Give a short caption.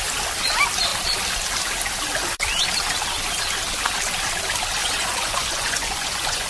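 Steady trickling, rushing water sound like a flowing stream.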